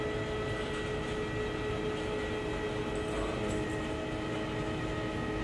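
Steady hum of mechanical-room machinery around a water heater and its piping, with several constant whining tones over an even background noise.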